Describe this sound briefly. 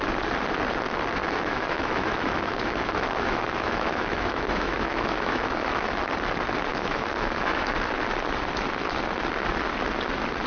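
Steady rain falling: an even hiss with many separate drops ticking close by.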